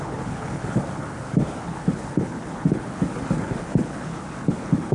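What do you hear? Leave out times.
Aerial fireworks booming.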